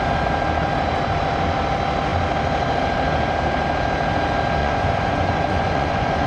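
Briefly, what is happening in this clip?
Powered ladder rack on a Rosenbauer Commander pumper-tanker lowering its ladders from the roof: a steady motor-and-pump whine over the truck's running engine.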